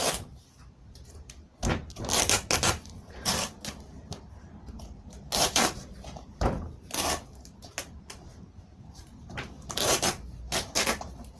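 Duct tape being pulled off the roll in a series of short rips, with pauses between, as it is wrapped around a football.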